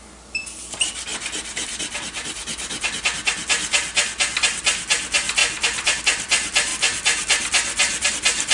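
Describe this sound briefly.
A hard, abrasive hand eraser rubbed rapidly back and forth on airbrushed paper, scrubbing off overspray paint.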